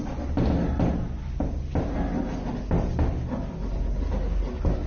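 Chalk writing on a blackboard: irregular light taps and short scratchy strokes as letters are chalked up.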